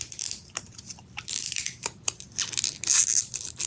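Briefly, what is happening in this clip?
Wrapper being peeled and torn off a Mini Brands capsule ball, in several crinkling, tearing bursts with scattered clicks and rustles between.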